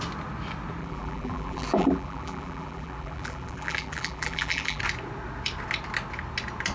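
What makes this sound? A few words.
spoon stirring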